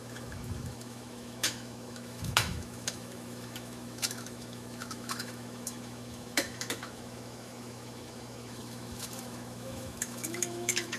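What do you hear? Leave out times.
Eggs being cracked and beaten with a metal fork on a ceramic plate: scattered taps and clicks of shell and fork against the plate.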